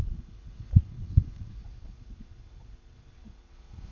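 Handling noise from a handheld microphone being passed and positioned: low thumps and rumble, with two louder thumps about a second in, over a faint steady hum.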